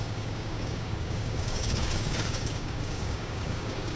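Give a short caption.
Steady cabin noise inside a route bus on the move: a low engine hum with road and tyre noise.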